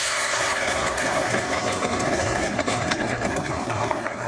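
Onions sizzling and crackling in a hot pan as they are stir-fried, with a dense run of quick clicks and a low hum underneath.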